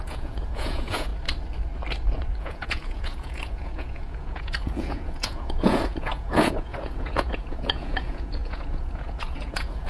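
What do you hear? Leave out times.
Close-miked eating sounds: a person chewing rice, fried egg and noodles, with many irregular wet mouth clicks and smacks.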